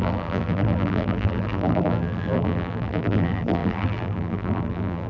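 Covered hopper wagons of a borax freight train rolling past at close range: a steady rumble of steel wheels on rail, with occasional sharp clacks as the wheels cross the rail joints, two of them louder about one and a half and three and a half seconds in.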